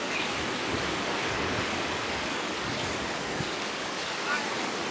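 Steady wash of gentle surf with wind on the beach, with a few faint short high chirps now and then.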